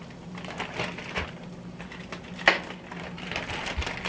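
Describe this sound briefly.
Plastic zipper bag crinkling and rustling as metal tongs dig into it.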